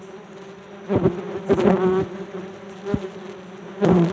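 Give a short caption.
A swarm of yellow jackets buzzing close around a phone's microphone: a steady drone that swells loudly several times as wasps fly right past it, with frequent sharp ticks throughout.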